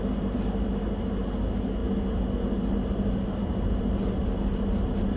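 A steady machine hum with a low drone, like a fan or motor running in the workshop. Over it come faint scratchy strokes of a paintbrush laying primer on the vise's cast-iron body.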